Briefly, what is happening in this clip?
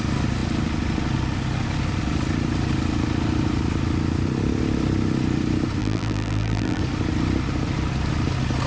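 Triumph Trident 660's three-cylinder engine running steadily at low revs as the motorcycle is ridden slowly over a rough, rocky dirt track.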